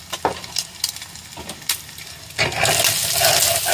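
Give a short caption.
A few faint clicks.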